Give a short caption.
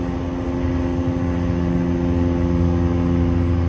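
A steady low hum of running machinery, holding several fixed tones.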